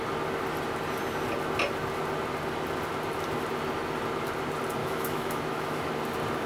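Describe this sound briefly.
A steady background hum and hiss, with faint soft rubbing and small ticks from fingers pressing potato starch onto cubes of thick deep-fried tofu on a plate.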